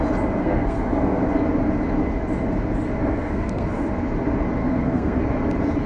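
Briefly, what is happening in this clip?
Passenger train running at speed, heard from inside the carriage: a steady, loud rumble of wheels and track noise with a thin, faint high whine over it.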